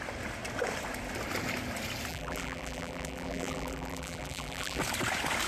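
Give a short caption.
Dogs wading and splashing in the shallows of a fast-flowing creek, over the steady rush of the running water; the splashing grows louder several times.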